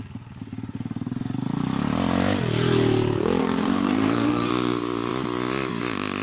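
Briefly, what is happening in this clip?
Pit bike engine revving hard under a rider on dirt.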